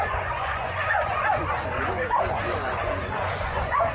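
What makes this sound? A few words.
dog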